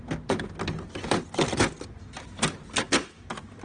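An irregular run of sharp plastic clicks and knocks, about a dozen, as an HP 107A toner cartridge is handled and pushed into an HP MFP 135a laser printer.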